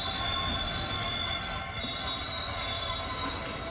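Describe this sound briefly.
Freight train of open box wagons rolling slowly through a curve, its wheels squealing against the rails with several high, shifting tones.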